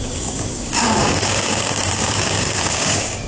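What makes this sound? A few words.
impact wrench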